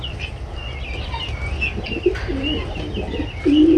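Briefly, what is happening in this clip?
Birds in a silver pheasant pen: many short, high chirping and twittering calls throughout, over a steady low rumble.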